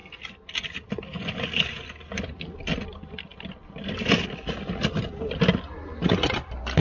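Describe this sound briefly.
Toy cars clinking and clattering against each other as hands rummage through a box of them, in short irregular bursts of clicks and rattles.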